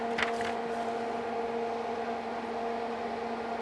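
A steady machine hum with a few faint clicks in the first second, as plastic parts are handled.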